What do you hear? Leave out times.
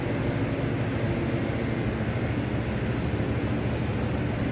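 Steady machine hum with an even rushing noise underneath, unchanging throughout.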